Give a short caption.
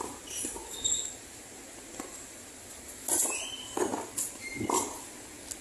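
Tennis racquets hitting a ball back and forth in a long rally on a hard court.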